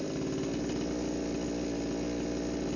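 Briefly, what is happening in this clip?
Chinese two-stroke chainsaw engine running while its carburetor is tuned.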